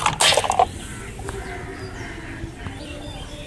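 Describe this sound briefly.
Plastic toy vehicles handled and pushed along a board: scattered clicks, rattles and scrapes of hard plastic.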